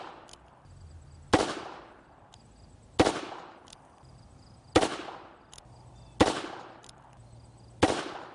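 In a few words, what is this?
revolver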